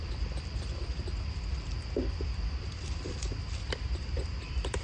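Outdoor ambience: a steady high-pitched insect drone over a low rumble. A short faint squeak comes about two seconds in, and a few brief sharp clicks fall in the second half.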